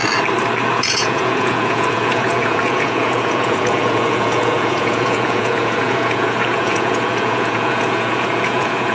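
Steady hiss and low hum of a red electric cooking pot of boiled potatoes, still hot and steaming. Two brief clatters come about half a second and a second in, the second the louder.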